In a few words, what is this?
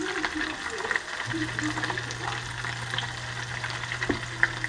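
deep frying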